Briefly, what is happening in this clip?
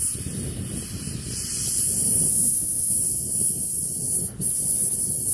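Oxy-propane cutting torch being adjusted after lighting.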